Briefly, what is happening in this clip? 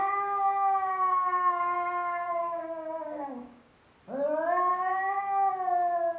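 Domestic cat yowling long, drawn-out threat calls at its own reflection in a mirror, as at a rival cat.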